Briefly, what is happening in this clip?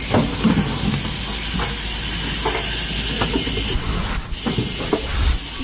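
Fully automatic N95 cup mask machine running, with a steady high hiss and pneumatic parts clicking and knocking.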